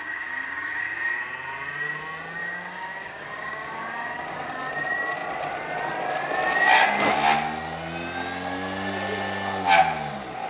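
Thermomix TM6 blending softened lotus seeds into a paste. Its motor whine climbs steadily in pitch as the speed is turned up, then falls as the speed is turned back down from about eight seconds in, with a few sharp clicks near seven seconds and one near ten seconds.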